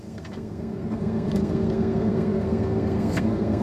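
New Holland combine harvester running under load while harvesting, heard inside the cab: a steady engine and machinery drone with a low hum, its level climbing over the first second and then holding.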